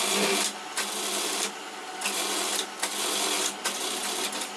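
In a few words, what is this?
sewing machine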